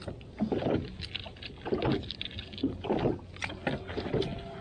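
Irregular knocks, rustles and sloshing of water as a freshly landed largemouth bass is handled on the boat, with louder clunks about a second, two seconds and three seconds in.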